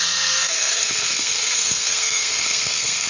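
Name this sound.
angle grinder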